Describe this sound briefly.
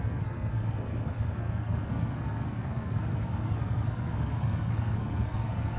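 Steady low engine hum of a large vehicle running close by, under general street-traffic noise.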